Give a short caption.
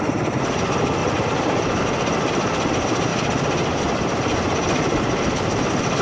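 Continuous loud drone of aircraft engines with a rapid pulsing beat, its tone changing abruptly several times.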